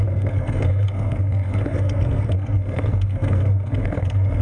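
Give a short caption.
Steady low rumble of a bicycle rolling along a paved path, its road vibration carried up the seat post into a mounted camera housing, with many small knocks and rattles from bumps in the surface.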